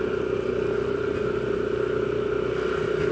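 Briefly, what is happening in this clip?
Yamaha NMAX 155 scooter's single-cylinder engine running steadily.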